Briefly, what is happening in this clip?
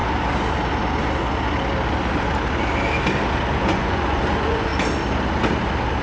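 A train moving slowly through the station, a steady low rumble that gradually grows louder.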